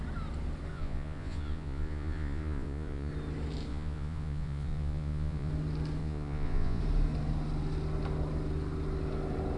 klein vliegtuig trekt zweefvliegtuig
vliegtuigje in de verte trekt zweefvliegtuig
Leiden, The Netherlands, September 2011